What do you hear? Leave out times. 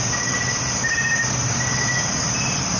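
Outdoor evening insect chorus.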